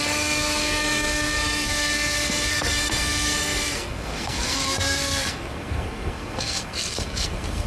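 Small electric motor of a radio-controlled fan boat spinning its air propeller: a steady high whine for about four seconds, then a shorter burst about a second later that rises and falls in pitch as the throttle is blipped.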